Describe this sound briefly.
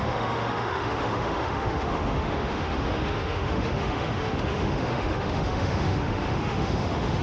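Go-kart engine running steadily at speed, with a dense rush of wind and tyre noise over it and no large swings in revs.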